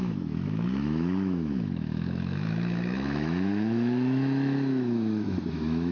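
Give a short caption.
Sporting trial car's engine working on a grass hill section, the revs rising and falling in several long swells as the driver feeds the throttle. The engine grows steadily louder as the car comes closer.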